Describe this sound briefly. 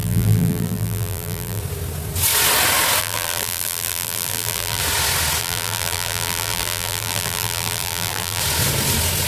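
Sliced onions frying in oil in an aluminium pot, sizzling steadily while a metal slotted spoon stirs them, with scrapes and clicks of the spoon against the pot.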